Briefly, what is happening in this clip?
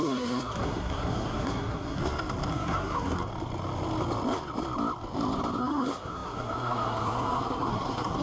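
Honda CR250R's single-cylinder two-stroke engine heard from on the bike as it is ridden hard, its pitch climbing and dropping again and again as the rider opens and closes the throttle through the gears.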